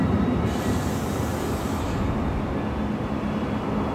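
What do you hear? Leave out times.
VIA Rail Siemens Venture passenger train passing close at speed: a steady rush and rumble of wheels on rail.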